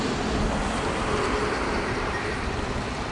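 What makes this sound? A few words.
road traffic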